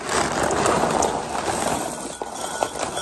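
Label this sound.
chewing cereal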